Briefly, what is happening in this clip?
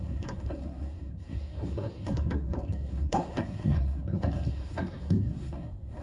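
Irregular clicks, knocks and light clatter of hands working on a gas furnace's inducer motor mounting and wiring, over a low rumble of handling and fabric brushing close to the microphone.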